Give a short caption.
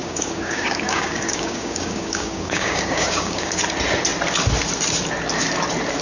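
A dog chewing and gnawing on a chew treat: a run of small, irregular clicks and crunches.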